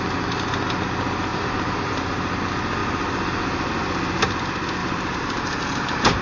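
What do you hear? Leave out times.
A jeepney's engine running steadily as it climbs a rough road, with rattling.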